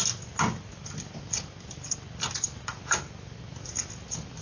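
Sticky glitter slime being pressed and pulled against a tabletop by hand, giving scattered small, sharp clicks and pops at an irregular pace.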